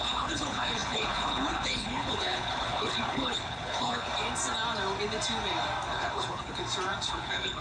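A televised basketball game playing quietly: a commentator talking over a low haze of arena crowd noise.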